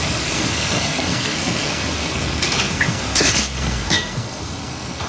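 Food frying in hot oil with a steady sizzle, and metal pans and utensils clinking a few times, most clearly past the middle.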